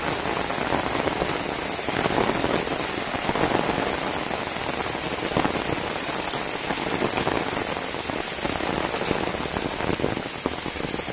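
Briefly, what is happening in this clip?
Heavy rain falling steadily, pattering on paved ground and leaves.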